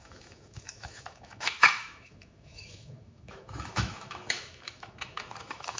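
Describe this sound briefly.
Small plastic containers being handled and tapped, with scattered clicks and rustles as glitter is shaken onto slime.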